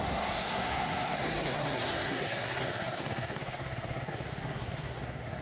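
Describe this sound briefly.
A small engine running steadily with a fast, even pulse.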